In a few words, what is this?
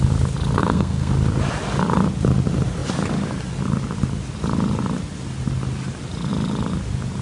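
cat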